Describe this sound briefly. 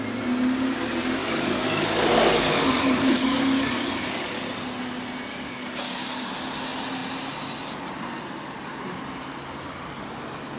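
Single-deck bus engine running and pulling away from a stop, an engine that is said to have a rod knock.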